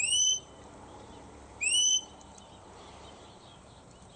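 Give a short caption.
Australian king parrot calling.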